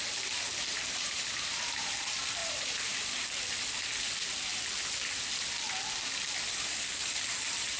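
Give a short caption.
Running water trickling and splashing steadily over the rocks of a shallow pool, a constant hiss-like patter.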